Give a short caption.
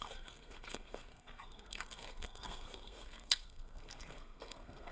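Close-miked eating: irregular chewing with wet mouth clicks and frequent crunchy bites as biryani and chicken are eaten by hand.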